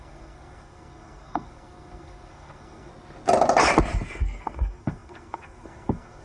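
Coiled-spring door stop flicked by an animal: a loud rattling twang lasting about half a second, about three and a half seconds in, followed by several fainter clicks.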